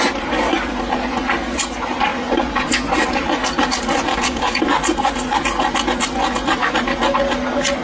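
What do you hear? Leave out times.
Close-up eating sounds.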